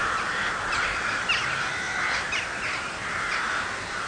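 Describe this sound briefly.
A continuous chorus of many birds calling, short overlapping calls with no break.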